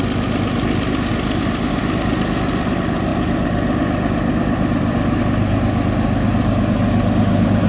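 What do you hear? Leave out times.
Freight train approaching and passing behind GE diesel-electric locomotives, the engines and wheels on rail rumbling steadily and growing louder as the train nears.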